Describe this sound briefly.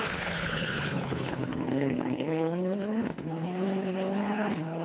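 Ford Fiesta rally car's engine accelerating hard on a stage. The pitch climbs and drops back at each upshift, several times over.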